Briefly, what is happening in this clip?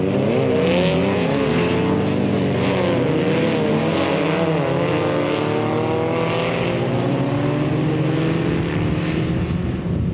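Several folkrace cars racing on a dirt track, their engines revving up and down in overlapping notes as they accelerate and lift for the corners.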